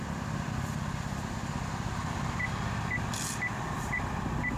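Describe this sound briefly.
Maruti Suzuki Baleno hatchback with its engine running low while it reverses slowly.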